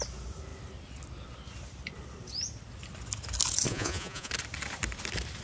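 Leafy branches rustling and crackling under someone shifting about on them, loudest about three and a half seconds in, with a couple of brief bird chirps.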